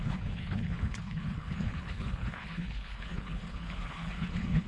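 Mountain bike rolling over a dirt trail, heard through a handlebar-mounted camera: a steady low rumble of tyres and handlebar vibration, with faint ticks and rattles.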